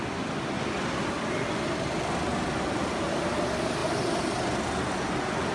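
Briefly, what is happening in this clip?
Go-karts running laps on an indoor track: a steady din of kart motors throughout.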